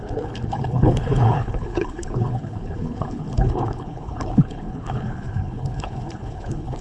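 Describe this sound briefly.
Underwater bubbling and gurgling of a diver's breathing, with surges of exhaled air.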